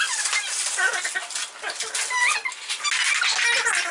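Paper gift bag and wrapping rustling and crinkling as a present is pulled out, busiest near the end, with a few brief high squeaks.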